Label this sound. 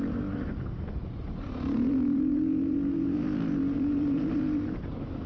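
motorcycle engine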